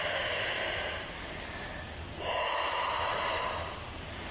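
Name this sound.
breathing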